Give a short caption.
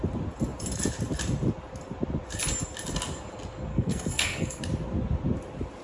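Small metal object, like a key, clinking and rattling as a toddler handles it against a bed frame, in several short spells with dull knocks in between.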